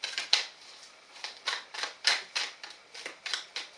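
A deck of tarot cards being shuffled by hand, overhand: quick runs of crisp card slaps and clicks in three bursts with short pauses between.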